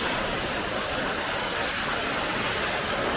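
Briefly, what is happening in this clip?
Wapama Falls pouring heavy water over granite boulders: a loud, steady rush of falling and splashing water.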